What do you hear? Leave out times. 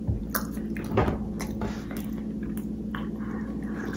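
Close-up chewing and biting sounds of a person eating waffle, with short wet clicks and crunches.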